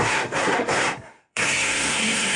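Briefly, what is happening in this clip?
Circular saw cutting through plywood.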